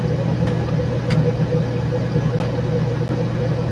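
A steady low hum with a faint higher tone running through it, and a few faint ticks.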